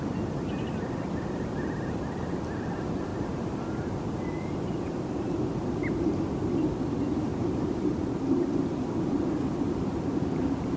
Norfolk Coast Path, Kings Lynn, UK - Harbour Recordings, Brancaster Staithe
This recording was made in Brancaster Staithe, Norfolk, UK. It is a small town nearby to Kings Lynn, the conditions were very windy, but there were wading birds and geese etc in the area. In this recording you can hear a seagull picking up and dropping a mussel from height, to try and crack open its shell. Recorded on Mixpre6/USI Pro in a rycote windshield. Apologies for the small amount of wind-noise in the recording, I had full windshield and dead cat covering on the microphones.
There is also the distance sound of ship masts rattling in the wind.